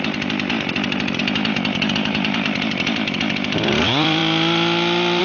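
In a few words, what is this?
chainsaw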